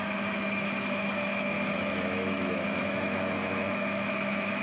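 Steady hum of a fan motor running, a low drone with a fainter high whine held above it.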